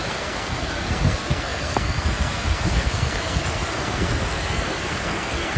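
Tropical storm wind and heavy rain: a steady hiss of rain with irregular gusts buffeting the microphone in low rumbles.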